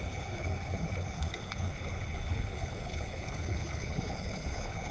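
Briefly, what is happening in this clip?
Underwater ambience picked up by the camera.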